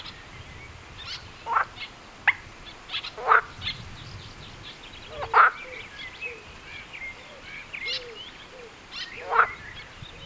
Wyspa Sobieszewska, Gdańsk, Poland - Frogs
Żaby. rec Rafał Kołacki
24 August 2016